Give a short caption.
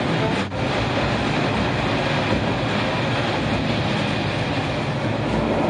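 Steady running noise inside a diesel railcar: engine and wheels on the rails.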